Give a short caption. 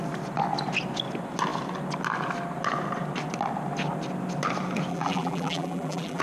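Pickleball doubles rally: paddles strike a hollow plastic ball back and forth.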